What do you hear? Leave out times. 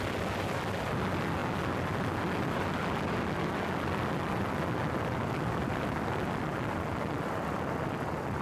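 Heavy wind rush on the microphone of a moving motorcycle at road speed, with the engine faint underneath.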